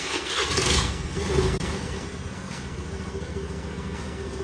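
Motorcycle engine running as the bike rides off, a steady engine note that is loudest about a second in.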